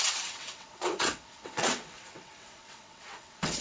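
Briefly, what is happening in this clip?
Rummaging through workshop parts storage: several short clattering knocks and rattles.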